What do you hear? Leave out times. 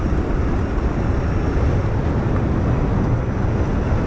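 Steady wind rumble on the microphone from riding an e-bike, with no clear pitch and no change in level.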